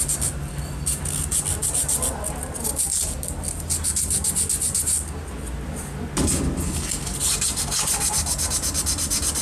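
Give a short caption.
Sandpaper rubbing by hand over a small black plastic drill part in steady back-and-forth strokes.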